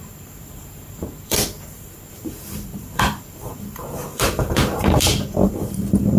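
Sharp clicks and handling noise of small plastic phone parts and a small screwdriver on a Samsung Galaxy S4's housing as it is put back together by hand. Near quiet at first, then a few separate clicks, growing into denser clicking and rustling in the second half.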